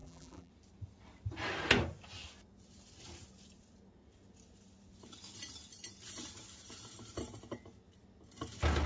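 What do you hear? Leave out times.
Dried zucchini shreds and a mesh dehydrator sheet rustling and crinkling as they are handled on a stainless-steel wire rack, with irregular clinks and rattles of metal and glass.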